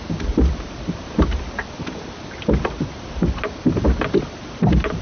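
Water slapping against the hull of an ocean rowboat at sea, in irregular short thumps.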